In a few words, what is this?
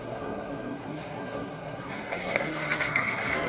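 engine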